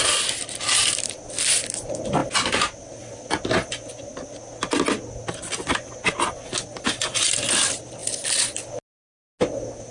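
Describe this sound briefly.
Glossy slime being stretched, pressed and folded by hand, giving off irregular clusters of sticky clicks, pops and crackles.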